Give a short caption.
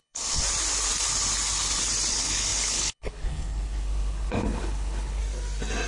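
Hot oil sizzling steadily around dough pastries frying in a cast-iron pan, with two brief drop-outs.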